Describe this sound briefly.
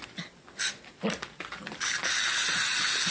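Pembroke Welsh Corgi puppy panting and huffing while it dances around a toy, with scattered short clicks and scuffles.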